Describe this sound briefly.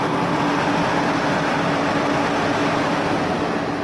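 Loud, steady running of a Volvo FMX 440 heavy tractor's six-cylinder diesel as it pulls a roughly 110-tonne transformer load at crawling speed, with a constant hum beneath the engine noise.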